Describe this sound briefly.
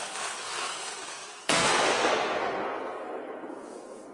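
A Funke 'Big Assorted Flowers' ground firework burning with a steady hiss.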